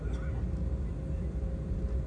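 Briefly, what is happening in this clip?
Embraer 190 cabin noise while taxiing: a steady low rumble from the twin jet engines at taxi power and the airframe rolling along the taxiway, with a faint steady hum over it.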